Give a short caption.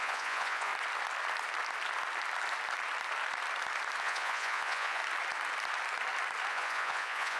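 Audience applause, steady and full.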